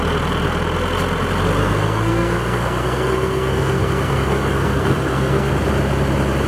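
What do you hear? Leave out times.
Diesel tractor engine running steadily under load while it drives a rotary tiller through flooded paddy mud.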